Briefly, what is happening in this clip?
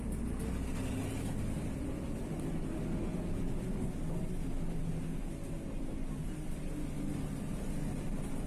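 Intercity bus engine running under way, heard from inside the driver's cab.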